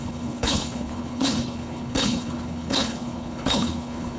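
Steady hammer blows on a hand-forged mild-steel fuller seated in the groove of a red-hot draft horseshoe on an anvil, driving the fullering crease into the shoe. There are six sharp metallic strikes about three-quarters of a second apart, each with a short ring.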